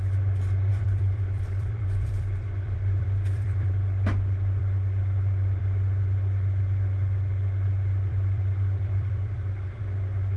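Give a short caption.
Steady low hum with a faint hiss from a kitchen gas stove whose grill is toasting bread, with a few light clicks and clinks as the grill tray and slices are handled.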